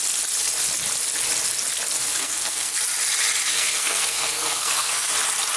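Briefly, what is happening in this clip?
Pieces of seasoned-flour-coated sea bass shallow-frying in hot vegetable oil in a pan: a steady, dense sizzle.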